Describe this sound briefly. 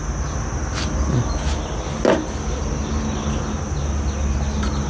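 Motorcycle reed valve blocks being handled.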